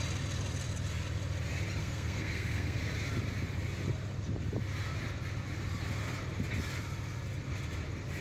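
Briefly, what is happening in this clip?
Freight train's BTPN petroleum tank wagons rolling past on the rails: a steady low rumble.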